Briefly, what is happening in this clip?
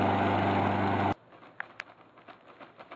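John Deere walk-behind gasoline lawn mower running steadily while being pushed through grass.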